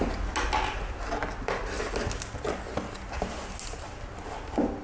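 Cardboard shipping box being opened by hand: its flaps pulled back and rustling, with scattered scrapes and a few sharp clicks and taps of cardboard.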